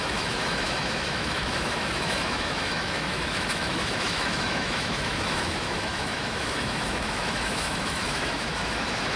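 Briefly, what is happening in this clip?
Freight train tank cars rolling past close by: a steady, loud rumble and clatter of steel wheels on the rails, with no let-up.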